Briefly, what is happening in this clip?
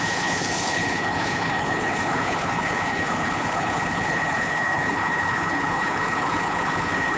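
Helicopter in flight heard from inside the cabin: a steady high engine whine over a constant rush of rotor and air noise.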